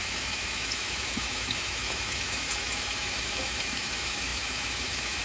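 Cubed firm tofu sizzling gently in a little liquid in a nonstick frying pan: a steady, quiet hiss with a few faint ticks.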